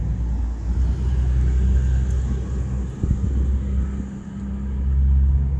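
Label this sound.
car engine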